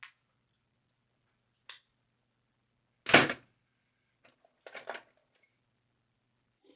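Scattered short taps and knocks from handling a paintbrush and painting gear on a tabletop, the loudest a sharp clack about three seconds in, then a quick cluster of small knocks around five seconds.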